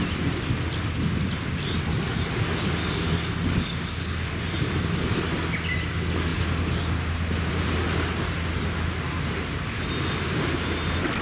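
Small birds chirping over and over, above a steady low hum from a passing warship's machinery. About a second before the end, the hum and the chirps stop and gusty wind noise on the microphone takes over.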